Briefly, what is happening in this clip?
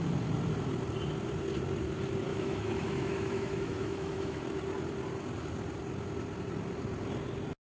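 Hand rubbing on the metal of a tractor clutch part, a hissing scrape over a constant hum.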